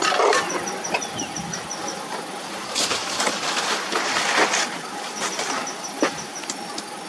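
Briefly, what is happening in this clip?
Rustling and irregular sharp clicks and knocks of a backpack and gear being handled, with insects trilling faintly and high in the background.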